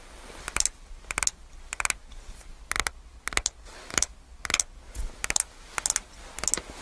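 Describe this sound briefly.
Fingernails tapping on a bottle of liquid foundation.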